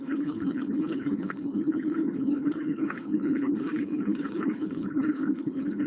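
Steady rumble with constant rattling from the vehicle carrying the camera as it rolls forward over an asphalt path.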